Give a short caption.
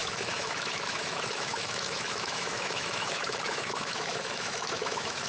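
Steady trickle of water running in a small ditch.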